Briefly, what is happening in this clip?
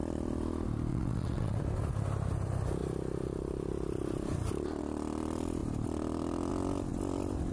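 Pit bike engine heard close up from the rider, revving and pulling under way, its pitch rising and dropping several times with the throttle and gear changes.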